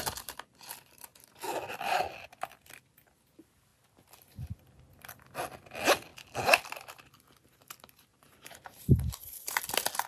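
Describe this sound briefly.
Small plastic novelty containers being handled and shaken, with sequins, confetti and glitter rattling and crinkling as they pour into a glass dish, in irregular bursts with quiet gaps.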